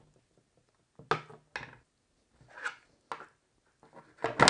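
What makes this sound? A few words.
cordless drill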